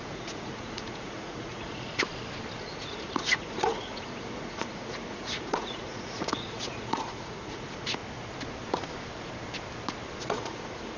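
Tennis ball being struck with rackets and bouncing on a hard court: about a dozen sharp pops and smacks at irregular intervals, the loudest about three and a half seconds in.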